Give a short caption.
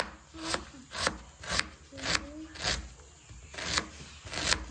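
Kitchen knife chopping an onion on a plastic cutting board.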